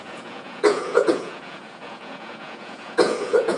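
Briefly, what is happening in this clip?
A person coughing.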